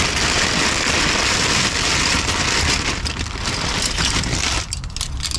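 Hand rummaging in a cardboard box of plastic-wrapped parts: steady crinkling and rustling of plastic and cardboard. Near the end it thins out to a few light metal clinks as a ratchet strap is pulled out.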